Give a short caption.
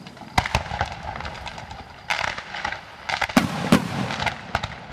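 Fireworks display: rapid bangs of shells and ground-fired comets going off in volleys.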